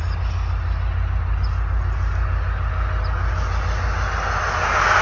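Low, steady rumble of a diesel locomotive approaching slowly, mixed with wind buffeting the microphone. Near the end a louder, noisier sound with a steady tone begins to build.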